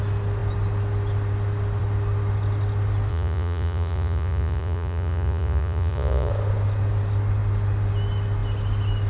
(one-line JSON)
{"title": "all the mornings of the ... - mar 12 2013 tue", "date": "2013-03-12 08:24:00", "latitude": "46.56", "longitude": "15.65", "altitude": "285", "timezone": "Europe/Ljubljana"}